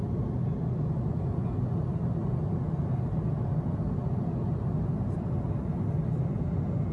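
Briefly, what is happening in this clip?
Airliner cabin noise in flight: a steady, loud, low rumble of the jet engine and rushing air, heard from a window seat right beside the engine.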